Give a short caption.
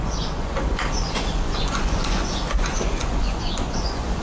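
Small birds chirping in quick high calls throughout, with a few sharp clicks and taps from work on the bicycle's rear gear mechanism.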